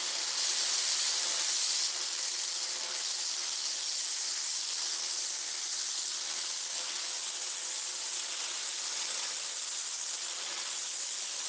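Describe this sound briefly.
Kärcher K2 Compact electric pressure washer blasting a jet of water onto a rough concrete wall: a loud, steady hiss of spray with a faint steady hum underneath.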